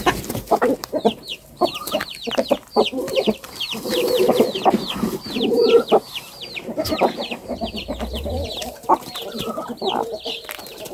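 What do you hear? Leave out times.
A flock of chickens clucking steadily while they forage.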